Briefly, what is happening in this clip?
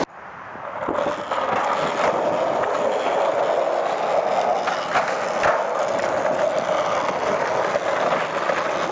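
Skateboard wheels rolling over rough concrete in a steady rumble, broken by a few sharp clacks of the board.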